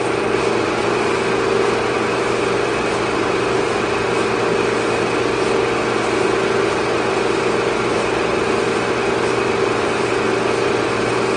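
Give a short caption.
A steady, unchanging machine-like drone, an even hum over a hiss.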